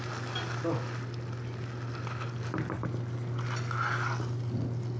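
Food sizzling in a frying pan, with three sharp knocks of a utensil against the pan close together about three seconds in, over a steady low electrical hum.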